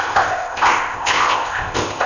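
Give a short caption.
Hand plastering work: trowels and hands scraping and knocking as plaster is mixed and spread on a concrete-block wall.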